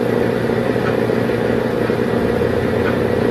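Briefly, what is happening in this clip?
Steady low background hum, unchanging, with faint scattered ticks.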